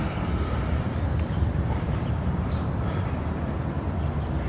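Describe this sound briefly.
Outdoor ambience.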